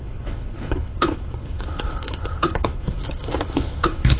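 A flathead screwdriver prying at the seam of a Red Snap'r fence energizer's plastic case: irregular small clicks and scrapes of plastic, with a louder cluster of knocks near the end.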